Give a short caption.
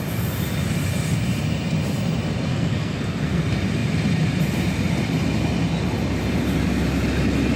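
Class 43 HST power cars' diesel engines working under power as a test train pulls away from a stop, with the coaches rolling past on the rails.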